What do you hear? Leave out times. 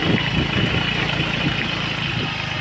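A motorcycle engine running steadily, with irregular low thumps.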